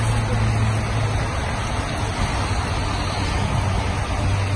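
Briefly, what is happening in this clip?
A truck engine running at a steady idle, a low even hum under a broad rushing noise.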